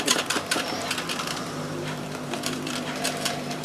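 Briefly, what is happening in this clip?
Handheld battery static grass applicator shaken over a terrain board: quick rattling clicks from its sieve cup.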